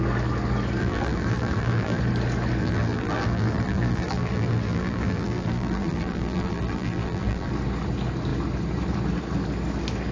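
Pot of rice simmering on the stove: a steady bubbling with a low hum under it, the hum dropping off about halfway through. Faint soft handling noises of wet chicken pieces are mixed in.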